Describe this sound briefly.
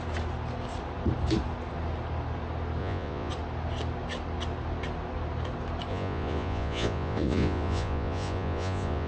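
Paper card being handled and pressed down on a tabletop: scattered small rustles, taps and clicks over a steady low hum.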